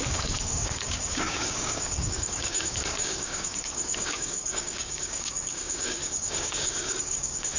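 Insects trilling: a loud, high-pitched, fast and even pulsing chorus that goes on without a break. Beneath it, faint footsteps on a wooden boardwalk.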